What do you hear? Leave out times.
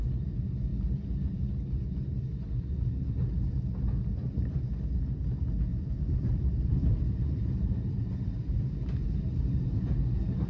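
Great Orme Tramway cable-hauled bogie tram car running on its street track: a steady low rumble of the car on the rails and the cable running in its slot, with a few faint clicks and knocks scattered through.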